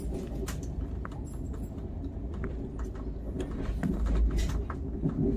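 Konark Express passenger train running on the track, heard from inside the coach: a steady low rumble broken by irregular sharp clicks and clacks of the wheels over rail joints and points.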